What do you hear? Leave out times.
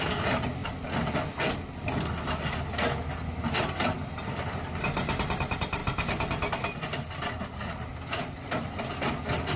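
Hydraulic rock breaker on a JCB tracked excavator hammering stone in bursts of rapid, even blows, over the steady running of the excavator's engine.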